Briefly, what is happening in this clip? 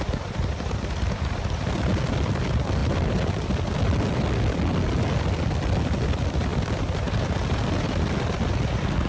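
Aircraft engine running steadily, heard from inside the cabin with wind buffeting the microphone.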